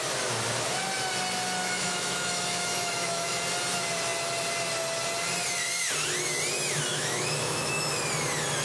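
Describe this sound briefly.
Small handheld cut-off grinder whining as its abrasive wheel cuts through the thin sheet steel of an ammo can, the pitch dipping each time the wheel bites in under load.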